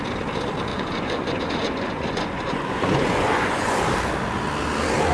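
Street traffic: steady road noise with a vehicle passing, louder in the second half, and a low engine hum near the end.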